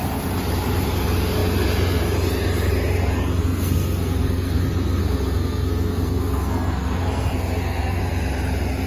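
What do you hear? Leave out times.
Kubota ER470 combine harvester running as it harvests rice.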